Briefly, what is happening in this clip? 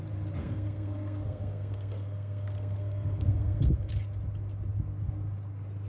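Hands knotting a thin single-core wire wrapped around a CRT TV's flyback transformer: light rustles, small clicks and a few soft taps.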